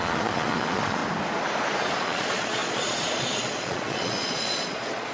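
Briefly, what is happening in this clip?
Freight train of enclosed autorack cars rolling past: a steady rumble of steel wheels on rail, with high-pitched wheel squeal that comes and goes several times.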